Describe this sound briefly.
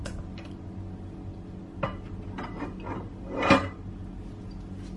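Kitchenware being handled on a countertop: scattered clicks and knocks of bowls, lids and a plastic shaved-ice machine.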